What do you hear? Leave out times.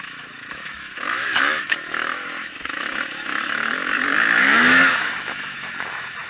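2013 KTM 250 XC-F's single-cylinder four-stroke engine revving up and falling back over and over under the rider's throttle.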